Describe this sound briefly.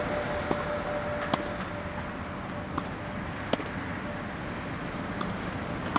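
Tennis balls struck by rackets and bouncing on an outdoor hard court.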